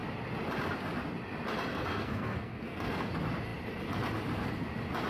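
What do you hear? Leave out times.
Double-stack container well cars of a passing freight train rumbling by, with the wheels clacking over the rails in an irregular run of knocks.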